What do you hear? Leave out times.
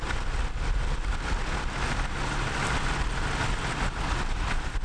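Engine of a vintage Fordson tractor running steadily under load as it pulls a mounted plough through the soil, with a constant low rumble.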